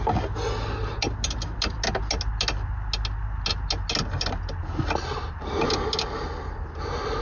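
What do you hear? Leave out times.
Hand ratchet on a long socket extension clicking in quick, irregular strokes as it turns a bolt holding the passenger airbag under the dashboard.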